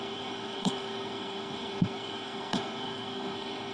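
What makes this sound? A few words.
computer mouse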